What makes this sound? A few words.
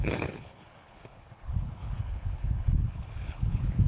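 wind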